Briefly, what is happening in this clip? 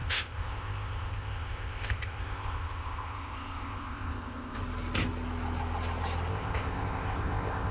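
12-valve Cummins inline-six diesel engine running with a steady low drone.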